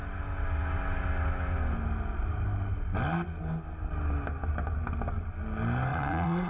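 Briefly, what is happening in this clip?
Turbocharged performance car's exhaust heard right at the tailpipe under hard acceleration. The engine's pitch climbs and snaps back down at each upshift.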